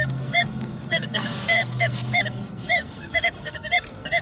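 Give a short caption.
Nokta Makro Legend metal detector sounding its target tone for a buried 14-karat gold ring.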